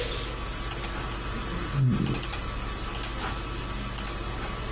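Computer mouse clicking, a handful of faint separate clicks spaced about a second apart, with a short low sound about two seconds in.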